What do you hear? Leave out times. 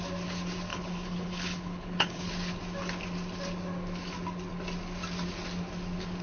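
A spoon stirring crisp fried papad pieces and chopped vegetables in a stainless steel bowl.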